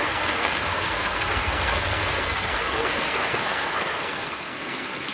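Small bush creek spilling over a low pile of rocks: a steady splashing rush of running water.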